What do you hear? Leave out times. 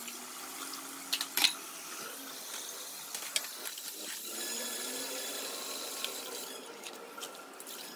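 Cooking utensils and pots clinking and knocking: a dozen or so sharp, scattered metal knocks over a steady low background noise.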